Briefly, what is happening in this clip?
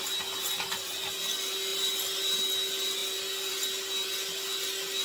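Electric mixer running steadily at high speed, most likely whisking eggs for the sponge batter, with a constant whirr and whine.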